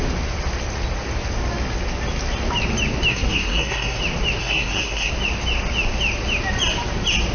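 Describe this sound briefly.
Birds chirping over a steady low hum.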